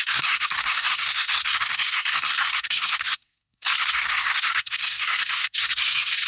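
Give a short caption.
Velcro hook tape scratched and rubbed against loop tape.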